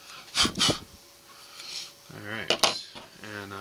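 Two sharp metallic clicks from fly-tying scissors, about half a second apart, just under a second in; a man's low voice follows in the second half.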